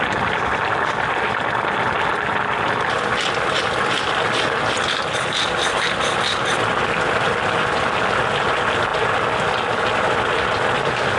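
Tomato mussel stew bubbling and crackling steadily in an enamel pot at a simmer, with a spell of sharper clicks partway through.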